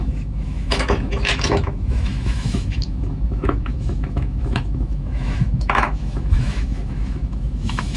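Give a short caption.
Small plastic LEGO bricks being handled: scattered quiet clicks and clatters as pieces are picked out and pressed together.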